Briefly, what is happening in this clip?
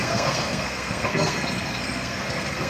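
Kobelco SK200-10 excavator's diesel engine running steadily as it digs in river water.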